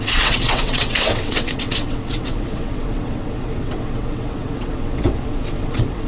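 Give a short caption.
Hands tearing open a foil trading-card pack.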